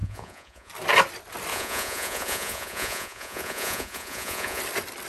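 Clear plastic bag crinkling and rustling as hands pull small parts and a card out of it, with a short knock just after the start.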